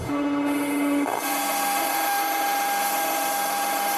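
AC TIG arc on aluminum giving a steady electrical buzz, run on AC at 161 Hz. A single tone starts about a third of a second in and turns into a fuller, many-toned buzz about a second in, which then holds steady.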